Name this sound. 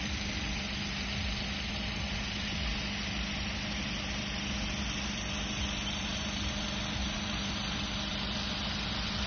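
fire engine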